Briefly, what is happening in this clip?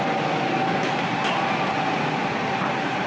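Batting-cage pitching machine running with a steady whirring hum and a held tone.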